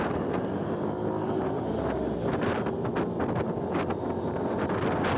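Wind buffeting the microphone of a moving motorcycle: a loud rushing with uneven gusts, over the steady hum of the motorcycle and the road.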